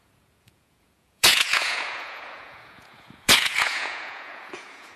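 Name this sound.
rifle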